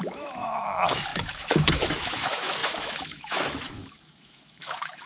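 A large hooked bass thrashing and splashing at the surface right beside a kayak as it is brought to the net, in irregular splashes over about four seconds, then one more brief splash near the end.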